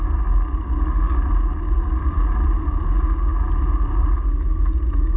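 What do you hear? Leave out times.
Steady wind and road rumble picked up by a camera on a moving bicycle.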